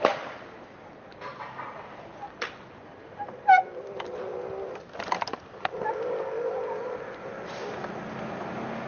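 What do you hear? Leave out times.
Outdoor background noise with scattered sharp clicks and knocks and a few short series of chirping calls.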